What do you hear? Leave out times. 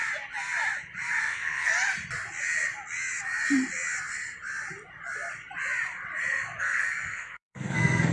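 Outdoor ambience with birds calling repeatedly over steady background noise.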